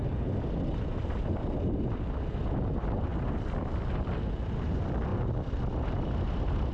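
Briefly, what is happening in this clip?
Steady rush of wind over the microphone on a moving motor scooter, with the scooter's running and road noise underneath.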